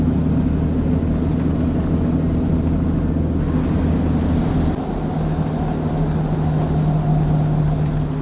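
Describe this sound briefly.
Mitsubishi Fuso Super Great truck's diesel engine running steadily under load, heard from inside the cab with road rumble.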